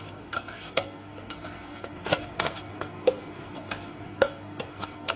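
Metal spoon scraping thick spice paste out of a mixer-grinder jar into a steel bowl, knocking against the jar and the bowl in irregular clicks, about three or four a second.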